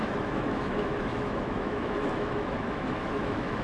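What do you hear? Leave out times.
Steady rolling road noise and wind of a bicycle riding along a paved street, with a steady low hum and a few light clicks.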